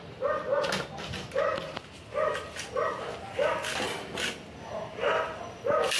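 A dog barking in short, repeated yaps, about two a second, with a few sharp plastic clicks as a Beyblade top is fitted into its launcher.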